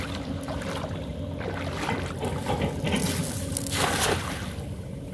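A hand-thrown cast net (jaki jal) being swung and flung over shallow river water, with water sloshing around the wading fisherman's legs; about three and a half seconds in, a brief rushing splash as the net spreads and lands on the water. A steady low hum runs underneath.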